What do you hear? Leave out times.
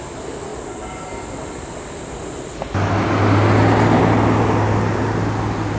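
City street traffic rumble.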